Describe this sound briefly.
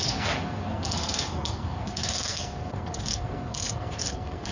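Ratchet head of a torque wrench clicking as it is swung back and forth, running down a lower intake manifold bolt on a supercharged 3800 V6. First three quick rasping runs of clicks.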